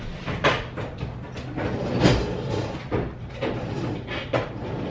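Someone moving about a kitchen: a few scattered knocks and clunks, about four in all, over a low steady background hiss.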